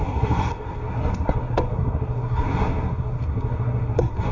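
Yamaha Grizzly 700 ATV's single-cylinder engine running steadily, with a couple of sharp clicks about two and four seconds in.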